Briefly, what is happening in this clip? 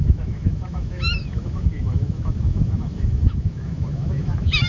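Gulls calling: about a dozen short cries scattered throughout, over a steady low rumble.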